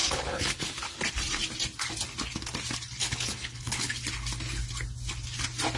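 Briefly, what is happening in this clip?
Clear rigid plastic card holders with trading cards inside clicking and tapping against each other as gloved hands gather and shuffle through a stack. The clicks are faint and irregular.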